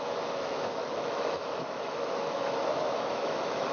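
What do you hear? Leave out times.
Steady road noise of cars driving slowly past.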